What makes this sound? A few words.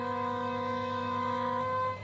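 diesel locomotive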